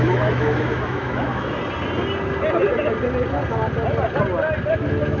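Several people talking at once in the background, over a steady low hum that fades in the middle and returns near the end.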